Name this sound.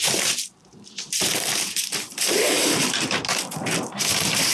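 envelope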